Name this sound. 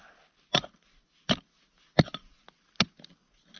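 wood strikes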